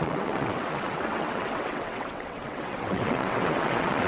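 Ocean surf: a steady wash of waves breaking on a shore, swelling a little after about three seconds.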